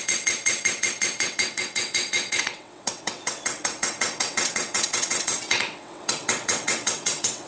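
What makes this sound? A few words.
hammer and anvil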